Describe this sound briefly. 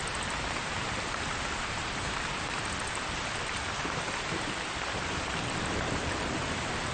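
Steady heavy rain falling.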